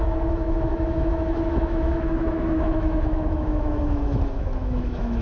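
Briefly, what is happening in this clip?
Electric bike hub motor whining steadily under power over a low rumble of wind and tyres.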